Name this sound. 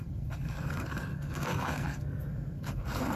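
handling noise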